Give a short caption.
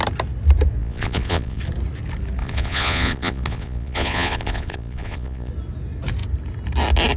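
Dark tint film being peeled off a car's side window glass: several short crackling rips.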